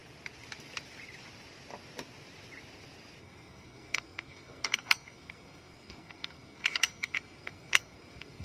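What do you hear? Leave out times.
Scattered metal clicks and clinks of a toothed circular saw blade being fitted onto an angle grinder's spindle by hand and its flange nut turned; the grinder is not running.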